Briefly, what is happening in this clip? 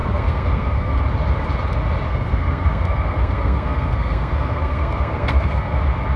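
Steady rumble of a VIA Rail passenger train running at speed, heard from inside the coach: wheels rolling on the rails, with a few light clicks.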